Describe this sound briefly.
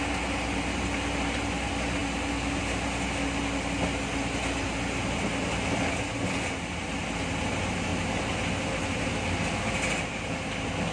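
State-transport bus's diesel engine running steadily under way, heard from inside the cabin with road noise.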